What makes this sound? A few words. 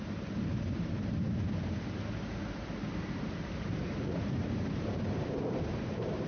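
thunder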